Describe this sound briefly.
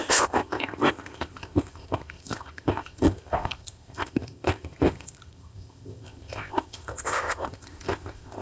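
A person chewing and crunching mouthfuls of sea squirt bibimbap close to the microphone, with wet clicks throughout and a few louder crisp bites.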